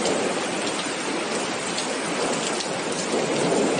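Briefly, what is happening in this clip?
Heavy rain falling steadily, with thunder rumbling in about five slow rolls.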